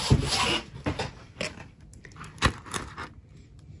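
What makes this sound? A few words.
canvas handling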